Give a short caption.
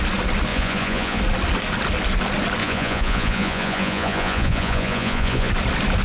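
Water from a small rock cascade pouring steadily into a pond, with occasional low bumps.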